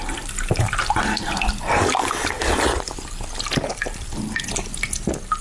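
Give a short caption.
Biting into and sucking on a lump of frozen cola slush ice: wet crunching and slurping, with many short sharp cracks.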